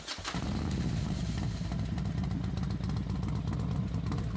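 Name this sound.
motorcycle engine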